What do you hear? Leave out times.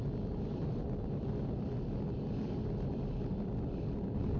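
Steady low roar of jet aircraft in flight, engines and rushing air, with a faint steady hum in it.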